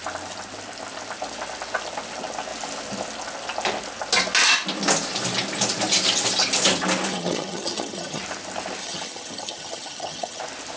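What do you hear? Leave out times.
Broth simmering in a metal pot, with several sharp clicks and knocks of kitchenware.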